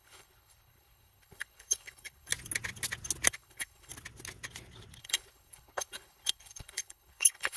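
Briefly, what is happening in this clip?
Small metal parts clinking and clicking as bolts, clamp brackets and a wrench are handled on a turbocharger's center housing and exhaust housing and set down on a concrete floor.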